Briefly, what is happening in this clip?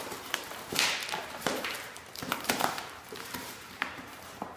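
Two Norfolk terriers worrying small cardboard boxes on a hard floor: irregular scraping, crinkling and tearing of cardboard, with the boxes knocking against the floor now and then.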